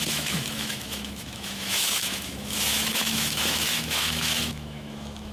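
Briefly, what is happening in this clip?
A jacket's fabric rustling and crinkling in irregular bursts as it is pulled onto a rubber torso target, with dry leaf litter crunching underfoot.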